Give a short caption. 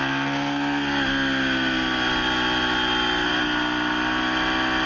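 Sport motorcycle engine heard from on board at track speed, its pitch rising and falling as the bike accelerates and slows through the corners.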